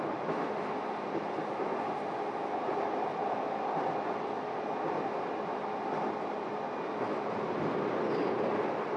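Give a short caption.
Running noise of a JR East E233-7000 series electric train heard from inside a motor car at speed: a steady rumble of wheels on rail and running gear.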